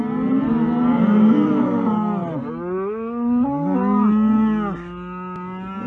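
A herd of cattle mooing, several long calls overlapping one another, with a short lull about five seconds in.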